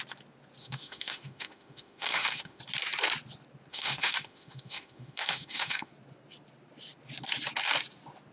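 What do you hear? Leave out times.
Paper pages of a handmade journal rustling and swishing as they are turned and smoothed by hand, in a run of short bursts.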